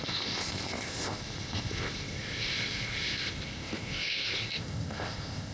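Shoe brushing and rustling through lawn grass close to the microphone, in two short spells, with a couple of sharp clicks in the first second.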